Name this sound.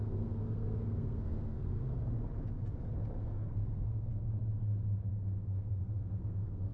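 pickup truck engine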